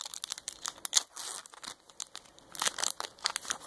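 Foil wrapper of a Pokémon trading card booster pack crinkling in the hands as it is torn open, in irregular crackly bursts, the busiest about a second in and again near three seconds.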